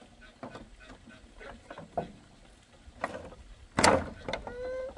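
Hammer knocking and prying at nails in old weathered wooden planks: a few light knocks, then one sharp, loud knock about four seconds in, followed by a short squeal.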